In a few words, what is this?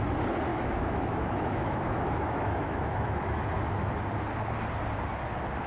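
airplane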